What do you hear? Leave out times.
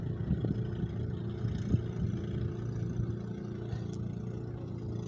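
Cargo ship's diesel engine running steadily underway, a low drone with a steady hum.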